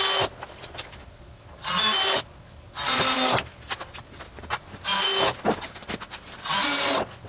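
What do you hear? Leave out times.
Cordless drill driving screws into a wooden frame.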